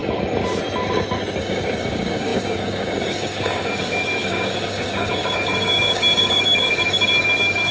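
Philips Stella DB533 valve radio on the shortwave band, its loudspeaker giving a steady hiss of static between stations. From about halfway through, thin high whistles come and go over the hiss.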